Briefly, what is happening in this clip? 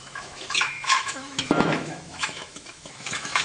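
A valve being lapped into its seat in an air-cooled Volkswagen cylinder head with fine grinding paste.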